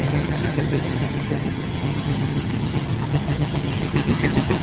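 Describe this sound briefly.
Freight train of covered hopper cars rolling past at close range: a steady rumble of steel wheels on the rails with rapid, irregular clattering as the wheelsets pass over the track.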